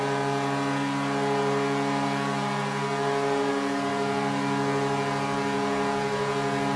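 Vancouver Canucks goal horn sounding one long steady blast, a deep chord of several tones held at the same pitch.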